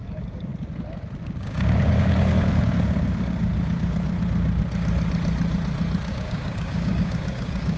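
A light aircraft's piston engine running steadily close by, coming in abruptly and loudly about one and a half seconds in.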